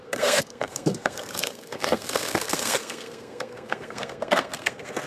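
Plastic shrink wrap being torn and crinkled off a cardboard trading-card box: a sharp tear about half a second in, then crackling and scraping with many small clicks as the wrap is stripped and the box is opened.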